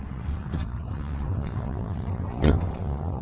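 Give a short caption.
A vehicle engine idling steadily with a low hum.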